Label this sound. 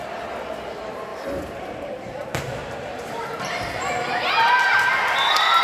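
crowd cheering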